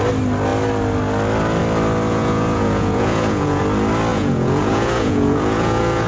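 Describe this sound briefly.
Can-Am ATV's V-twin engine revving up and down over and over, with short drops back toward idle, as it fights to pull out of thick mud it is stuck in.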